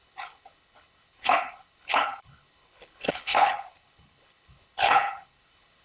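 Chef's knife chopping vegetables (red bell pepper, then an onion) on a mango wood cutting board: about six separate strokes, each a sharp knock of the blade on the wood, roughly one a second.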